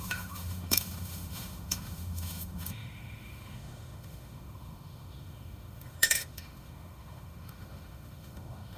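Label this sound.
rooster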